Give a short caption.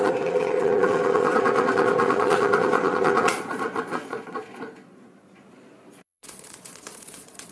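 Electric drill running with a steady whine as it bores handle holes through a spring-steel knife blade.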